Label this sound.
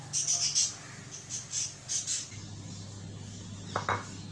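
birds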